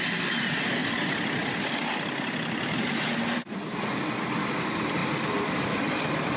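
Mercedes-Benz Citaro articulated city bus pulling away and turning, its diesel engine running steadily under road noise. The sound drops out briefly a little past halfway.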